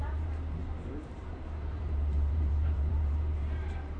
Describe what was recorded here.
On hollydays, visiting Dublin, Waiting for the "dart". Howth Direction ! Recording Gear : 2 primo EM172 + Mixpre 6 (AB), Headphones required.